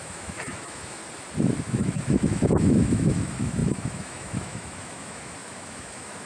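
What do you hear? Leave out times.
Storm wind blowing steadily through palm fronds and trees with rain.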